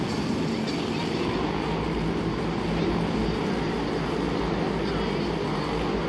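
Motorcycles circling inside a steel-mesh globe of death, their engines running loudly and steadily.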